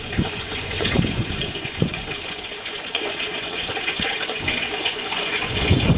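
A stream of water pouring steadily into a small koi pond, with a few sharper splashes and a heavier burst of splashing near the end.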